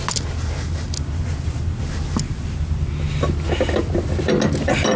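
Wrench on a nut of a steel seat-lift bracket: a single metallic click just after the start, then a quick run of clicks and clinks in the last two seconds, over a low steady hum.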